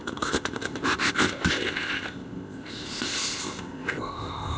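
Plastic deli container lid being pried off by hand: a run of crackling clicks and scrapes, with two sharp snaps, one about one and a half seconds in and one about three seconds in.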